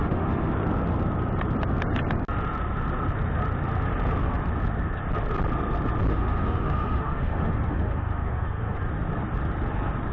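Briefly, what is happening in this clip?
Motorcycle running at road speed, its engine note under a loud, steady rushing noise on the microphone.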